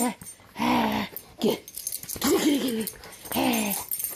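Dog growling and whining in play while tugging on a toy, about five short calls that rise and fall in pitch.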